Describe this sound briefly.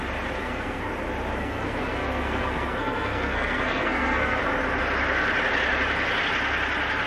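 Diesel-electric locomotive engine running under power as it hauls a coal train, with a steady low throb that pulses.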